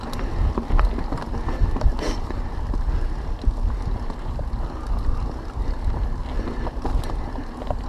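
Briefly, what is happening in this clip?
Mountain bike riding a gravel forest track: tyres crunching over gravel, with scattered clicks and rattles from the bike. A low, fluctuating rumble of wind buffets the camera microphone.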